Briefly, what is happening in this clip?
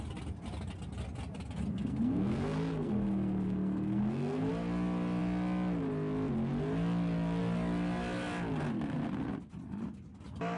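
Drag-race car engines revving hard in repeated bursts, the pitch climbing and falling several times, with breaks between clips.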